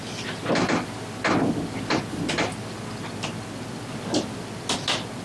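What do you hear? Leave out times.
Short, irregular dry taps and scrapes of an oil-painting brush working paint onto a textured canvas panel, about eight in all.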